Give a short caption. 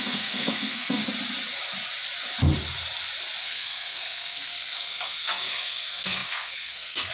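Pork belly frying and sizzling in a wok while a metal spatula stirs it, scraping and clacking against the pan.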